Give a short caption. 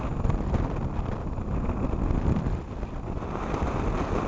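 Strong wind buffeting the microphone of a camera mounted on a hang glider in flight: a low, uneven rumble that swells in gusts now and then.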